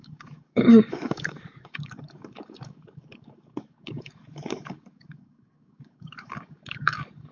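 Close-up chewing with small wet mouth clicks, broken by a short vocal sound about half a second in.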